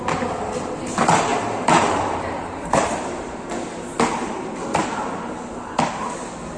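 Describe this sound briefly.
Beach tennis paddles striking the ball in a rally.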